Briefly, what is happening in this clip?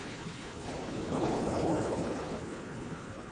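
Ocean surf rushing up a beach.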